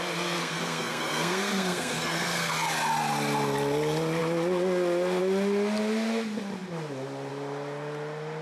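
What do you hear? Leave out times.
Peugeot 106 hill-climb car's four-cylinder engine pulling hard at high revs, its pitch holding steady for long stretches.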